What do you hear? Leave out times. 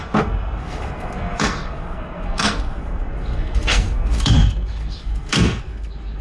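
Hammer striking wooden boards and framing.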